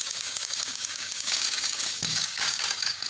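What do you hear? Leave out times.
Plastic toy trains being handled, with scattered small clicks and rattles of the engines against each other and the track.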